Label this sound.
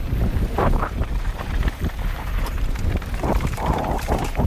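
mountain bike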